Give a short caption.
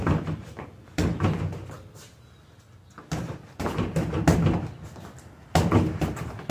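Boxing gloves punching a free-standing heavy bag: fast flurries of thuds in about five combinations, with short pauses between them.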